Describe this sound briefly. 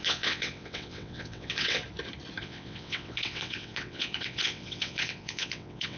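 Someone chewing crunchy cubed radish kimchi, with sharp clicks of metal cutlery on a glass bowl.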